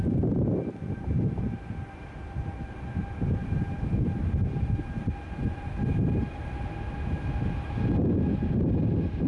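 Jet airliner's engines rumbling with a steady whine over it, while gusts of wind buffet the microphone in uneven surges.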